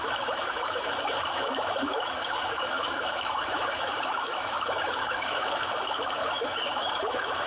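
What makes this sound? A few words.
river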